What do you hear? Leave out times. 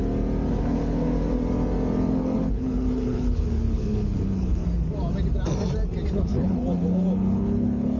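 The 1960 Ferrari 250 GT Drogo's V12 engine under way, heard from inside the cabin. Its note falls and climbs several times as the throttle and revs change.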